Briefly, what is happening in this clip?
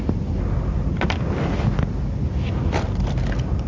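Plastic hand-cream tubes and packets handled in a wire display bin: scattered rustles and light clicks.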